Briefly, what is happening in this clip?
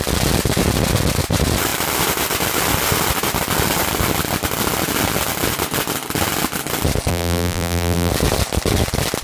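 Standard Fireworks 'Base Jump' fountain mine.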